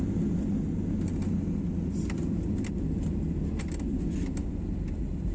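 Loud, steady low rumble inside the cabin of a jet airliner rolling along the runway just after landing: engine and wheel noise. Scattered light clicks and rattles come through in the middle.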